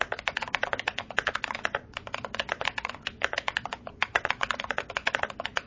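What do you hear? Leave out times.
Fast typing on a GMMK Pro mechanical keyboard with lubed and filmed Glorious Panda tactile switches in an aluminum plate: a dense run of irregular keystroke clacks.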